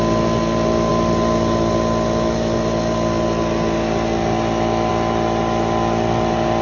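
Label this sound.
electric blower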